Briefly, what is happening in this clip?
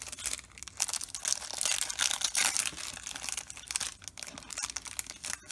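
Clear plastic wrapper of a Topps Baseball Card Day pack crinkling and tearing as it is ripped open by hand.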